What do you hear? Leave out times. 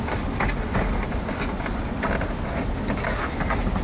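Plastic instrument cluster bezel being worked loose from the dashboard: plastic scraping and rubbing against the dash and a cloth rag, with scattered light clicks and ticks.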